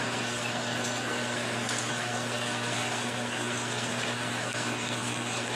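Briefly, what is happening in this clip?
Reef aquarium's water circulation: a steady splashing trickle of moving water over a low, even pump hum.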